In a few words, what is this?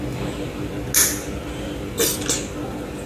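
squeeze bottle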